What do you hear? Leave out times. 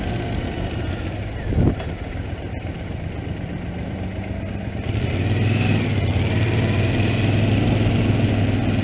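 Motorcycle engine running as the bike is ridden, heard from the handlebars.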